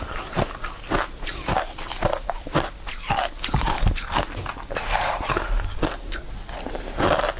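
Crushed ice crunched between the teeth close to the microphone, with a run of sharp, irregular crunches a few a second. There is a louder, denser stretch of crunching just past the middle.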